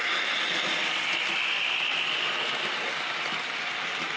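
Model trains running on a layout: a steady whir of the motors and wheels rolling on the rails, easing slightly toward the end.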